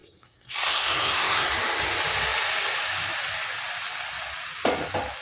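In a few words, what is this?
sizzling pan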